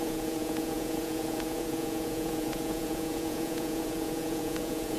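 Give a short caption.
Steady helicopter cabin noise from a Robinson helicopter flying low over an orchard: a constant hum of a few steady tones over a hiss, heard inside the cockpit.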